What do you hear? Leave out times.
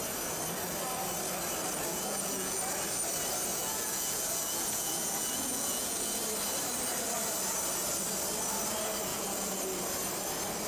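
Steady exhibition-hall din of many voices talking, with a LEGO model train running along plastic track.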